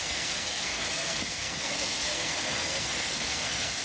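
A long line of nested metal shopping trolleys rolling over tarmac, pushed by a small electric trolley pusher: a steady, even rolling noise.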